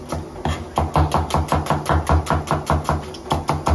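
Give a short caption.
Kitchen knife slicing shallots on a plastic cutting board: rapid, steady chopping strokes in runs with short pauses between them.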